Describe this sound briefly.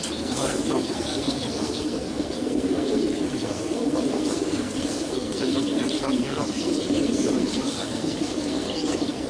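Many racing pigeons cooing together in the crates of a pigeon transport truck, a steady dense murmur of coos, with small birds chirping over it.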